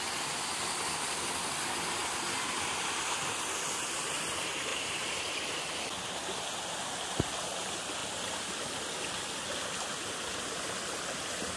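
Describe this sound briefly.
Steady rush of a small waterfall pouring into a rock pool and running on as a shallow stream over rocks.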